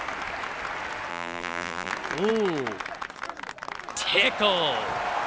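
A mezzo-soprano sings the short 'i' vowel in operatic swoops that rise and fall in pitch, once about 2 s in and again about 4 s in. Applause goes on underneath throughout.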